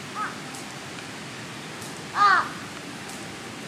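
An animal call, twice, each rising and then falling in pitch: a faint short one about half a second in, then a louder one a little past the middle, over a steady background hiss.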